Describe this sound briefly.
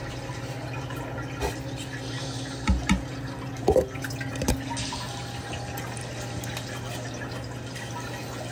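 Reef aquarium water circulation: dripping, trickling water over a steady low hum.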